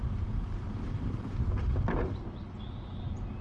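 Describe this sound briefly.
Heavy truck diesel engine running under load.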